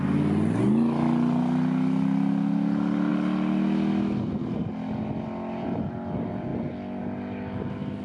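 Straight-piped Jaguar XJ8 3.2-litre V8, its exhaust cut off at the manifold, accelerating hard. The loud note climbs steeply in the first second, then rises more slowly, and from about halfway it drops a little and turns rougher as the car goes by.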